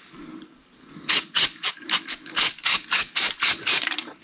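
Aerosol can of dye-penetrant developer sprayed in about a dozen short hissing puffs, about four a second, starting a little over a second in, coating a ceramic bowl to bring out a crack.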